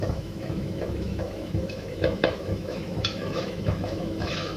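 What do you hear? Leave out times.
Knife cutting a slice from an almond-topped cake on a cake board: faint scattered ticks and light scraping.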